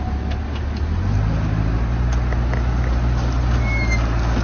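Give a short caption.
A pickup truck's engine running under load as it pulls with a kinetic recovery rope on a skid steer stuck in pond mud.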